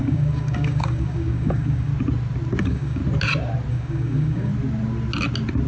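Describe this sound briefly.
Scattered small clicks and scrapes as a Sony lens is turned and seated onto the camera's mount inside a Nauticam underwater camera housing.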